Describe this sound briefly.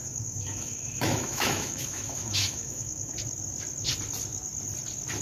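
Crickets chirring steadily, with sharp racket strikes on a shuttlecock in a badminton rally.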